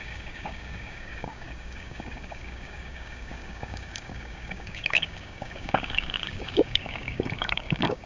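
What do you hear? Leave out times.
Underwater sound through an action camera's housing: water sloshing and gurgling, with scattered clicks.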